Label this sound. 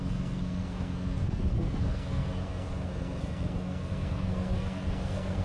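truck engine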